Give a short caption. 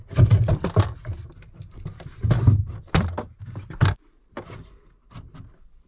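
Cordless drill-driver driving screws through a metal angle bracket into wooden framing.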